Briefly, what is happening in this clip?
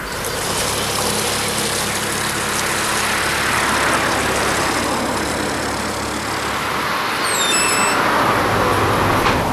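Narrowboat's engine running steadily with a low hum as the boat moves along the canal.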